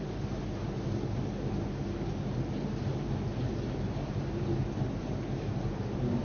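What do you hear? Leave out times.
Steady hiss with a faint low hum underneath, even throughout.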